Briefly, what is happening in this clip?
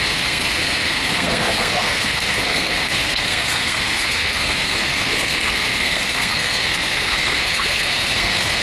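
Steady outdoor background hiss, even and unbroken.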